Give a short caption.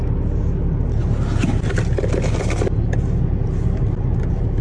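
Steady low hum of a car idling, heard inside the cabin, with scattered short crunches and foil-wrapper rustles from eating.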